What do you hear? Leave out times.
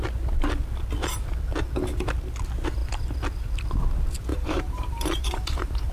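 A person chewing crisp raw shrimp and raw vegetables close to the microphone.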